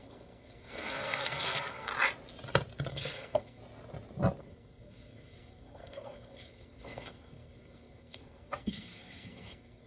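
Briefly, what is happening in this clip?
Foam-soaked kitchen sponge squeezed and kneaded by rubber-gloved hands in a tub of detergent suds.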